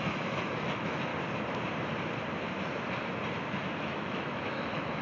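Freight train of coal hopper cars rolling slowly along the track: a steady noise of wheels on the rails that eases slightly as the cars draw away.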